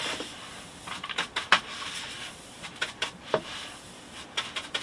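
Loose potting soil being wiped and brushed off a table by hand: irregular brushing swishes with scattered small clicks and taps.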